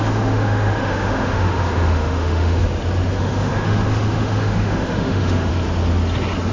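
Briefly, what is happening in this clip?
Steady low motor hum with churning water, from the pond's aerators running.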